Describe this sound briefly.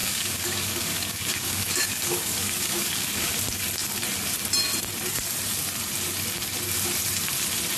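Onion chunks and chopped garlic sizzling in hot oil in a steel kadai, a steady frying hiss. A perforated steel spatula stirs them, scraping and clicking against the pan now and then.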